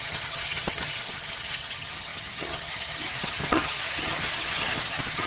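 Sliced onions sizzling in hot mustard oil in a kadai, a steady frying hiss, stirred with a slotted metal spoon that gives a few light scrapes and clicks.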